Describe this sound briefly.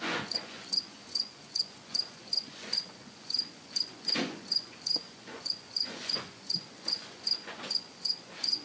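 A male field cricket chirping by rubbing its raised wings together.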